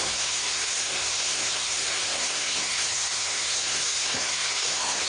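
Meat sizzling steadily on an electric tabletop raclette grill, with a few faint clicks of metal tongs turning the pieces.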